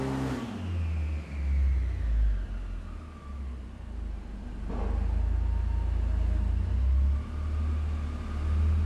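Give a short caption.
A 2007 Audi S3's turbocharged 2.0-litre four-cylinder, breathing through an aftermarket Milltek exhaust, pulling at full throttle on a chassis dyno.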